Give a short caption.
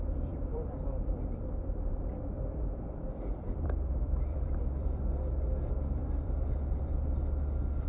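Steady road and engine noise inside a moving car's cabin: a continuous low rumble of tyres and engine.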